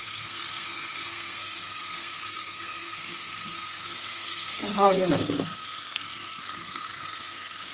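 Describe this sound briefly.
Spiced masala paste frying in hot oil in a kadai, a steady sizzle.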